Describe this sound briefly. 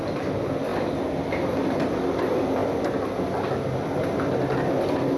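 Gauge 0 model train of tank wagons rolling along the track: a low running rumble with irregular ticking from the wheels on the rails.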